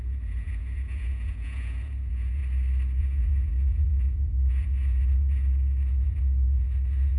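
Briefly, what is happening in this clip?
A car driving slowly, its engine running low under a heavy rumble of wind buffeting the car-mounted camera's microphone.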